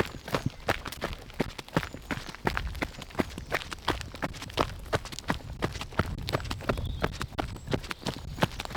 Sound effects > Human sounds and actions
A person running on gravel with birds chirping in the background.
birds, nature, park, run, running